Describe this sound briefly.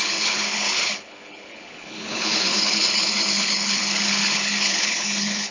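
A homemade ball gouge cuts into green oak spinning on a wood lathe, hollowing out the inside of the blank.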